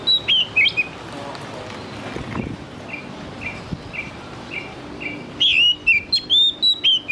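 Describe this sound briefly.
Oriental magpie-robin singing.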